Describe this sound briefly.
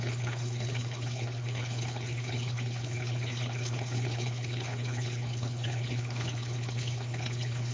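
Electrolux LAI17 17 kg top-load washing machine filling its drum with water over a load of towels: a steady rush of incoming water with a steady low hum underneath.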